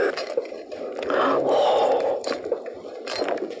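A kitchen knife cutting a tentacle off a whole cooked octopus: wet cutting sounds with a few short, sharp clicks.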